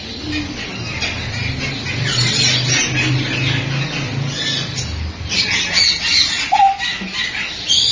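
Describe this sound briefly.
Many ringneck parakeets squawking and chattering in an aviary, calls overlapping one after another.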